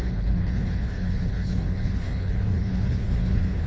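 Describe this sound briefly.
A small Toyota car driving along a paved road, heard from inside the cabin: a steady low rumble of engine and tyres.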